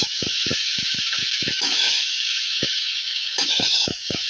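Cauliflower florets sizzling in a little oil in a kadai, a steady hiss, with soft regular taps about five a second that pause for about a second midway.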